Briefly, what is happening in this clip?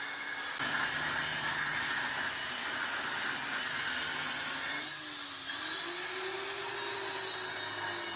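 Handheld electric cutter grinding a groove into a brick-and-plaster wall to take electrical conduit. It is a steady, harsh cutting noise, and the motor's pitch sags under load.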